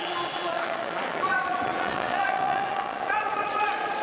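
Voices calling out across a large sports hall during a wrestling bout, with a few scattered thuds.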